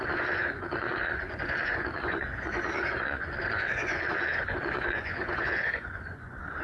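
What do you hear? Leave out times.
A chorus of frogs croaking, many short calls overlapping in quick, uneven pulses without a break.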